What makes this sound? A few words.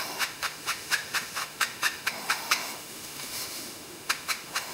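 marker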